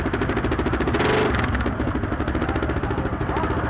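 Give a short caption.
Motorcycle engines running loudly with a rapid, staccato exhaust beat.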